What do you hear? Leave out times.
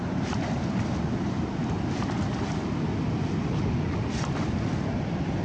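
Wind buffeting the microphone over surf washing up the beach, a steady heavy rush.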